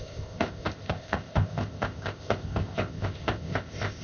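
Cleaver chopping roast meat on a chopping block: quick, even blows about four a second, slowing near the end to a last stroke or two.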